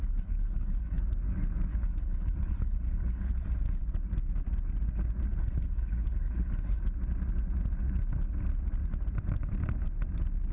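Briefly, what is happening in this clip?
Polaris 900 side-by-side UTV driving a rough dirt trail: a steady low rumble of engine and tyres, with many small rattles and clicks from the bumpy ground.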